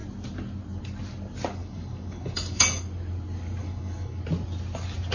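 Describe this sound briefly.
Kitchen dishes and cutlery clinking and knocking in a string of short, sharp clinks.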